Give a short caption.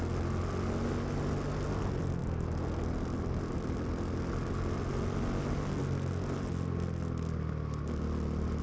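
Quarter midget's Briggs & Stratton Animal single-cylinder engine running hard at close range.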